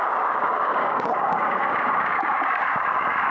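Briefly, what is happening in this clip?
Underwater noise heard through a submerged waterproof camera's microphone: a steady, muffled rushing of seawater, with scattered sharp clicks.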